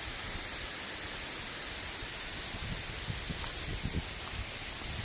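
Waterfall in heavy flow, a steady rushing hiss of falling water, with faint irregular low thuds underneath.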